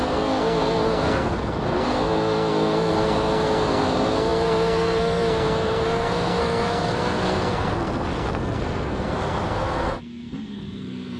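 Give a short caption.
Trophy truck engine revving hard under acceleration. The pitch climbs and falls back at each gear change as it pulls through the gears.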